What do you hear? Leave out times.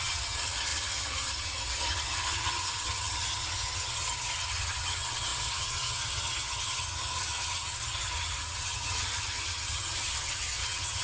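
Circular saw making a long continuous cut along the edge of OSB roof sheathing.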